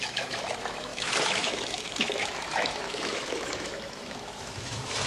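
Hot mineral spring water trickling from the metal spouts of a spa drinking fountain, pouring into porcelain spa cups and splashing into the basin below.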